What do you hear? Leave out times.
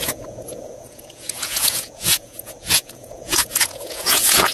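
Glossy slime being kneaded, folded and stretched by hand: irregular wet clicks, pops and squelches in clusters, with a couple of quieter pauses.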